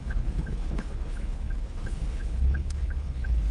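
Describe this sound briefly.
Low rumble of an open-top Daihatsu Copen driving.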